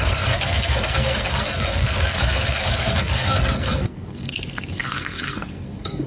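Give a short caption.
Kitchen sounds from making custard filling: liquid and utensils clinking over a steady low background noise.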